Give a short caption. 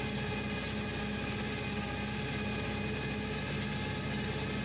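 Tractor engine running steadily under load while driving a round baler through its PTO shaft, with the baler's machinery turning.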